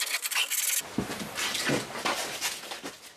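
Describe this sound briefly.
Wooden box corners being hand-sanded with a piece of sandpaper.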